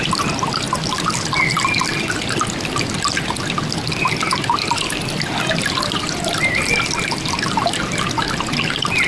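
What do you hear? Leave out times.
Shallow stream flowing over stones: a faint, steady wash of water with frequent short high plinks.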